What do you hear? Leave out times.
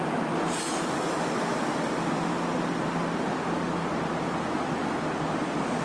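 Semboku Rapid Railway 3000 series eight-car electric train pulling out of the platform and running past, with steady wheel and rail noise. A faint whine rises in pitch as it gathers speed.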